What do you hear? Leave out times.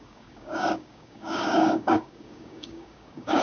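Felt-tip pen drawn across paper in a series of short, irregular strokes, each a brief scratch of the tip, while Chinese characters and pinyin are written by hand.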